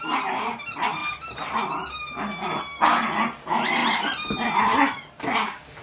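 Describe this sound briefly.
Wire Fox Terrier puppy growling and barking in play as he attacks a chicken toy.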